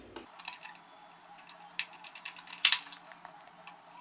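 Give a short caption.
Irregular light clicks and rattles of wires and a screwdriver being handled on plastic relay sockets and a contactor.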